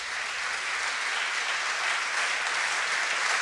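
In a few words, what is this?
applause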